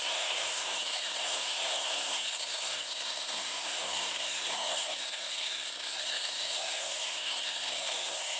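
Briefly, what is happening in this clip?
Electric angle grinder with a sanding pad running steadily and sanding a leaf-spring steel throwing-knife blade, a high grinding hiss over the motor's whine, whose pitch wavers up and down as the pad bears on the steel.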